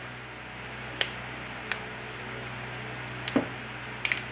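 A few faint, sharp clicks and taps from a partly disassembled smartphone being handled and turned in a gloved hand, over a low steady hum.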